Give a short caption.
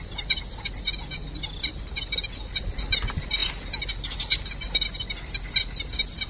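Insects trilling: one steady, high-pitched drone that never breaks, with fainter scattered chirping beneath it.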